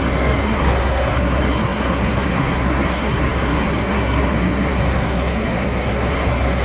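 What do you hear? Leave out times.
Scania vacuum truck's diesel engine running steadily.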